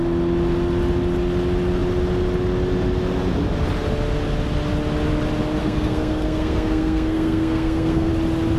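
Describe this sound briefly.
Suzuki Hayabusa's inline-four engine on the move, with wind noise.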